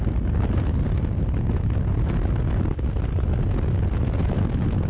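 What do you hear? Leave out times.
Triumph Tiger 1200's three-cylinder engine running under way at road speed, heard through heavy wind buffeting on an onboard microphone.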